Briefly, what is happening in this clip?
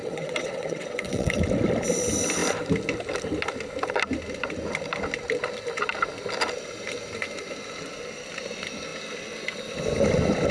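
Scuba diver's breathing heard underwater.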